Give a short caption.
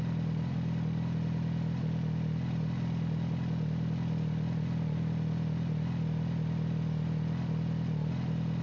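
Suzuki GSX-R1000's inline-four engine idling steadily.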